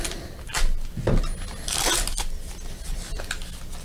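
A baseball card pack's wrapper being torn open and handled: a few short, sharp crinkles, then a longer tearing rasp about two seconds in.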